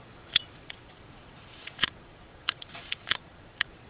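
A handful of short, sharp clicks and ticks, about eight in four seconds and irregularly spaced, over quiet room tone.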